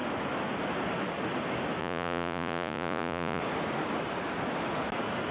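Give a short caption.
Steady shoreline noise of surf washing and wind on the microphone, an even rush without breaks.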